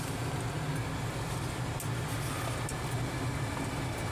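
Steady in-cabin drone of a 1976 Cadillac Seville driving at road speed: its 350 V8 and tyre and road noise blend into an even low hum.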